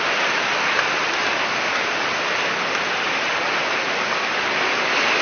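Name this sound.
sea waves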